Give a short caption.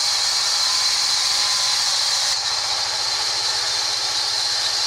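Sawmill band saw running and cutting through mahogany, a steady high hiss over the machine's hum.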